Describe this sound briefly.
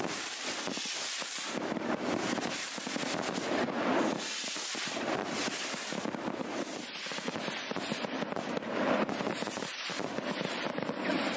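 A dense barrage of hand-launched stick rockets (voladores): rapid, overlapping bangs and crackle with no let-up.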